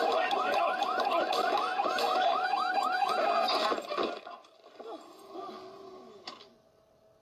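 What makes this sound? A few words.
car alarm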